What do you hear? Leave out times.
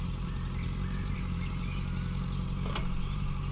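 Honda CBR650F's inline-four engine running at low revs on a rough dirt trail.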